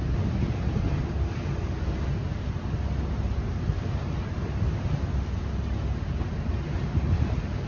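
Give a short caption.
Steady rush of wind and sea around a sailboat under way in about 20 knots of wind and rough seas, with a low rumble of wind on the microphone.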